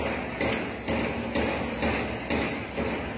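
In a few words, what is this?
drum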